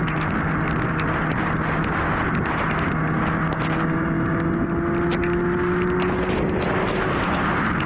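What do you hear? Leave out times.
Superbike engine running steadily at highway cruising speed.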